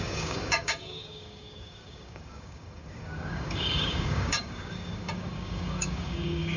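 Metal tongs clinking against a metal griddle (tawa), twice in quick succession just under half a second in and a couple more times later, over a steady low rumble of street traffic.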